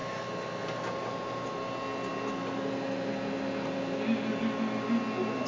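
Steady background hum and hiss. A low held tone joins about one and a half seconds in, and a few soft wavering pulses come near the end.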